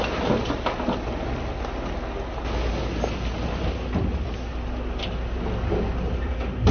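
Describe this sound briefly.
Heavy earthmoving machinery's diesel engine running steadily, with stone and soil clattering and rattling.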